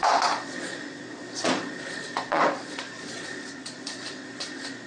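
A cat pouncing on and batting a small toy across a laminate floor: three sharp knocks and clatters in the first three seconds, the first and last the loudest, followed by a few faint taps.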